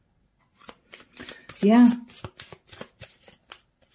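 A deck of oracle cards being shuffled by hand: a quick run of soft card clicks and flicks that starts about a second in and stops just before the end.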